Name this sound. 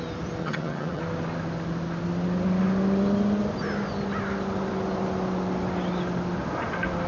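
engine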